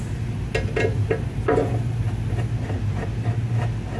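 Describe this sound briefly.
Light scattered clicks and ticks of a Phillips screwdriver backing a screw out of the printer's encoder wheel bracket.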